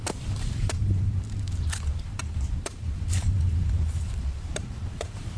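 Large knife chopping into the husk of a green coconut: about a dozen sharp strikes at an uneven pace, over a steady low rumble.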